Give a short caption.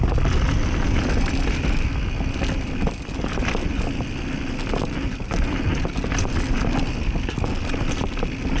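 Downhill mountain bike rolling fast down a dirt trail: wind rushing over the microphone, with the tyres on loose dirt and the bike's chain and parts rattling and knocking over bumps throughout.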